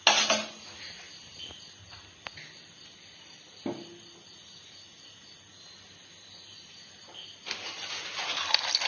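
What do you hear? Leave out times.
A metal spoon clinking repeatedly against a steel bowl while cauliflower florets are turned in beaten egg, some strikes ringing.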